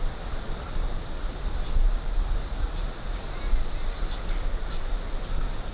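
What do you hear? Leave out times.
A steady insect chorus, a high continuous trill that never lets up, over a low rumble of wind on the microphone.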